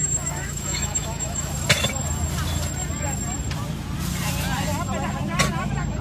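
Vehicle engine running with a low, steady hum, heard from inside the cab, under the chatter of a crowd walking alongside. A sharp click stands out about one and a half seconds in, and another about five and a half seconds in.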